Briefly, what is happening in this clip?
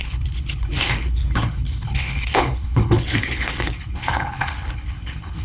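Soft dyed gym chalk blocks coated in cornstarch and holi powder, pressed and crushed by hand.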